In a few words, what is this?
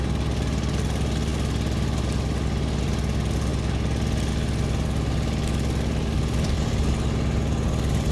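tiller engine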